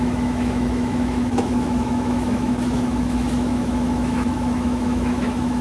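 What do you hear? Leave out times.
Steady mechanical hum of running laundry machines, a constant low drone with a fainter higher tone, and a few faint clicks.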